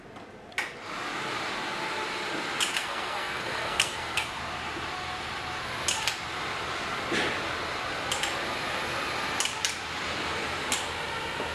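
Small electric gear motors and CPU fan of a homemade remote-control sweeping machine running steadily as an even noise, with scattered sharp clicks. It starts about half a second in and stops about a second before the end.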